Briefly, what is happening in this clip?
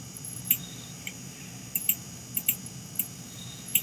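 Computer mouse clicking, about a dozen sharp clicks with several quick double-clicks, over a faint steady low hum.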